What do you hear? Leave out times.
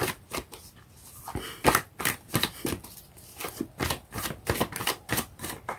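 A deck of tarot cards being shuffled by hand.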